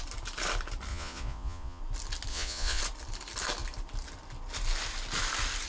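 Foil wrappers of Bowman Chrome baseball card packs being torn open and crinkled by hand, in several short rustling tears.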